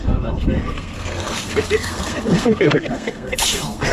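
Laughter and talk over the wash of the sea against the boat, with a short splash near the end as a hooked triggerfish is reeled up and breaks the surface.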